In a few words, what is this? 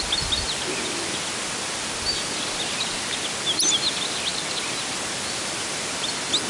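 animal call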